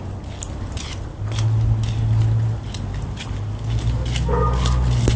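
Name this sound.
vehicle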